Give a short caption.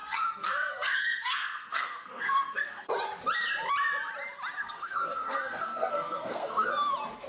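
A crowd of golden retriever puppies whining and yipping all at once, many short high cries overlapping.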